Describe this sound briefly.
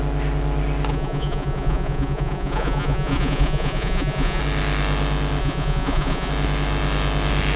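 Steady electrical mains hum.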